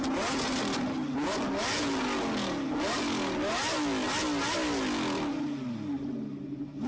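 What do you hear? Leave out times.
Lamborghini Huracán LP610-4's V10, fitted with an Fi valved cat-back exhaust and catless downpipes, idling and being free-revved at a standstill.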